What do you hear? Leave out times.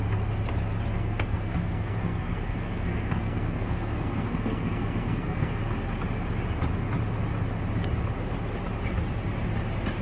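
Miniature park train running along its track.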